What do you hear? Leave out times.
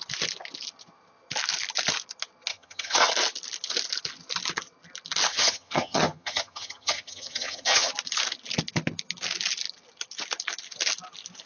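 Cellophane wrapper of a 1986 Fleer baseball rack pack crinkling and tearing as it is worked open by hand, in irregular crackles with short gaps.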